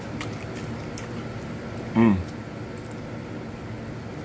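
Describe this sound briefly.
A person eating sauce-glazed chicken wings by hand: scattered small wet mouth clicks and smacks of biting and chewing over a steady background hum.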